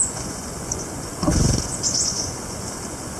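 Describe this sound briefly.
Tits (great tit and blue tit) coming and going at a ground pile of sunflower seeds: a few very short, thin high calls and several brief soft flutters and rustles.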